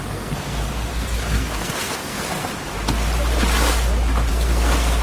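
A boat moving along a fast river: brown water rushing and splashing along the hull, with a couple of louder splashes. A low wind rumble on the microphone grows stronger about three seconds in.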